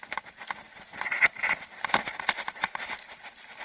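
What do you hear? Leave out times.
Mountain bike and its mounted action camera rattling and clicking as they jolt along a rough gravel forest track. The sound is a steady, irregular run of small knocks and ticks over a light hiss, thin with almost no low end.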